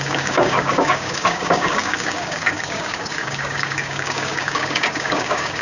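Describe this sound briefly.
Knife and hands working a raw carp fillet on a plastic cutting board as the skin is cut away: scattered small wet clicks, scrapes and knocks.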